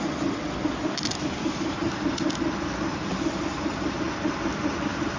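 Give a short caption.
A steady low mechanical hum with a fast, even flutter, with a few faint clicks and knocks over it.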